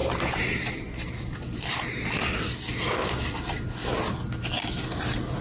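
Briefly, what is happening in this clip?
Pokémon trading cards being thumbed off a hand-held stack one at a time: faint, irregular flicks and rustles of card sliding over card.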